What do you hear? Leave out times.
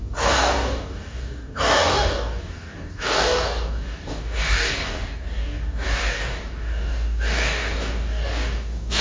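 A man breathing hard, winded from exercise.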